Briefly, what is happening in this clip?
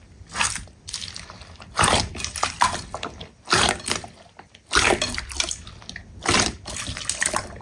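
Slime being pressed and worked by hand, giving many short, irregular crackles and sticky pops.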